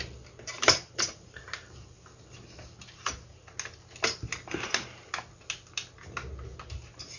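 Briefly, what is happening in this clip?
Light, irregular clicks and taps of hard plastic as a model car chassis is handled and turned over on a table.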